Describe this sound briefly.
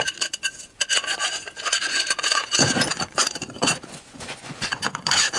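Aluminium extrusion profiles and small metal fittings being handled and screwed together on a wooden bench: rubbing and scraping of metal on wood and metal.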